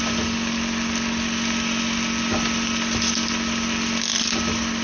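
Crab roast sizzling faintly in a pan under a steady low hum, with a couple of brief crackles about three and four seconds in as curry leaves are dropped on top.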